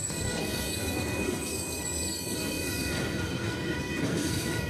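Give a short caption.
Union Pacific freight train cars rolling past close by: a loud, steady rumble of wheels on rails, with steady high-pitched tones above it.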